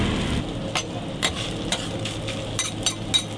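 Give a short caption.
Metal spatula and scraper clacking and scraping quickly on a steel flat-top griddle, chopping pieces of meat, over the steady sizzle of burger patties frying.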